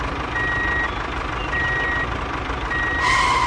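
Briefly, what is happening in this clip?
A vehicle engine running.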